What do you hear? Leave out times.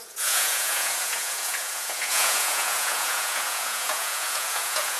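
Salt-and-turmeric-coated prawns going into hot mustard oil in a wok.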